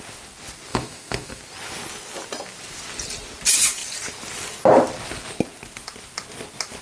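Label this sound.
plastic wrap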